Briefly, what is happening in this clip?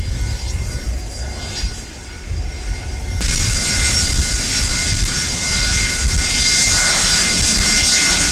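Jet engines of Air Force One, a Boeing 707 (VC-137C), at takeoff power as it rolls and climbs out.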